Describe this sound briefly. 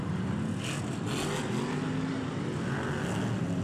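Several BriSCA F1 stock car V8 engines running loud together, their pitch rising and falling as the cars rev through the bends.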